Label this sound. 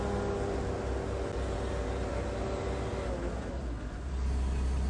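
ATV engine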